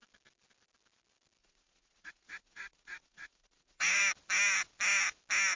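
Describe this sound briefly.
Duck call blown in loud quacks.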